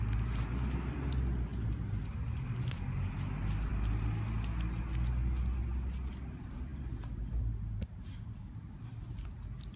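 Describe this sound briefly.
Low rumble of wind and handling on a handheld microphone, with scattered light clicks and rustles.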